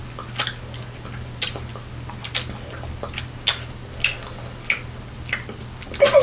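Irregular small clicks, roughly one every half second to a second, over a steady low hum.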